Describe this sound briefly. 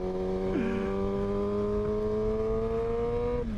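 Kawasaki sportbike's engine pulling away from a stop and accelerating hard up through the gears, the revs climbing and dropping back at each upshift, with wind rushing past as speed builds.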